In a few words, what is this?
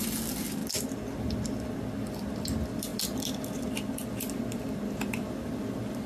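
food preparation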